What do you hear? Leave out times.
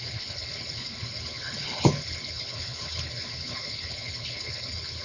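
Sound machine playing a rain sound: a steady hiss.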